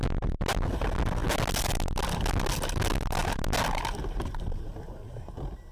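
A car crash recorded from inside the car: very loud crunching, banging and scraping with many sharp impacts, heaviest from about a half to three and a half seconds in, then easing off before the audio cuts out as the dashcam loses power.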